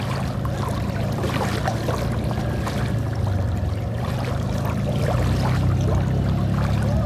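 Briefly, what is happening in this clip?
Small waves lapping at the water's edge: a steady wash with many little splashes and a low rumble underneath.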